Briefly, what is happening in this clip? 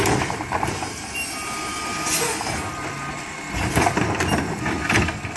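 Mack LR garbage truck with a Heil Freedom front-loader body and Curotto-Can arm grabbing and dumping trash carts: repeated clanks and bangs of the carts and arm over the running engine.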